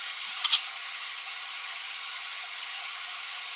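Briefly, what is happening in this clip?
A steady hiss with no change over time.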